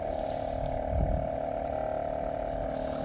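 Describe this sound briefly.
Boat engine running steadily, a constant droning hum with a low rumble underneath.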